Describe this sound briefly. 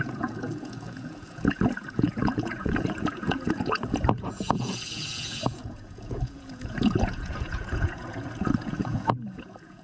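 Scuba diver breathing on a regulator underwater.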